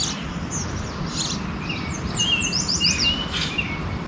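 Wild birds chirping, with a run of quick falling whistled notes about two and a half seconds in, over faint steady outdoor background noise.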